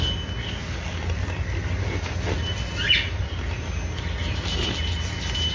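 Light workbench handling sounds: small scrapes and clicks as a plastic CA glue bottle is squeezed and worked against balsa-wood parts, busiest in the second half, over a faint low hum. One short high squeak about halfway through.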